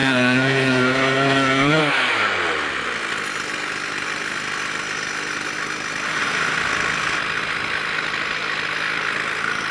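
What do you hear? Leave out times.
Two-stroke chainsaw engine powering a homemade cable winch, running hard under load with its pitch wavering up and down.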